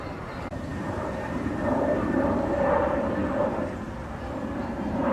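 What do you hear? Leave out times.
A loud, steady drone that swells and fades a few times.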